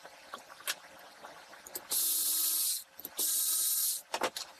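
Cordless drill/driver spinning a fastener out in two bursts of under a second each, then a couple of sharp clicks about a second later, the driver backing out mounting bolts during engine disassembly.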